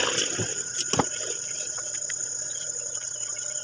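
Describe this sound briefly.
Crickets trilling in one steady high-pitched tone.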